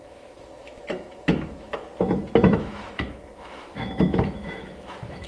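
Metal brake hub parts of a Porsche 356A front drum brake clicking, knocking and rattling as they are fitted by hand at the centre of the hub: a string of irregular clinks starting about a second in, loudest two to three seconds in, with a brief metallic ring.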